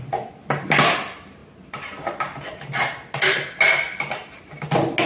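A clear plastic PET bottle crackling and snapping as it is handled and cut with scissors: a string of irregular sharp clicks and crinkles, with a brief squeak about three and a half seconds in.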